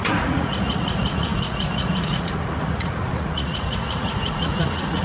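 Pedestrian crossing signal chirping in quick runs of evenly spaced high ticks, about eight a second, pausing and starting again, over a low hum of street traffic. A short knock sounds just after the start.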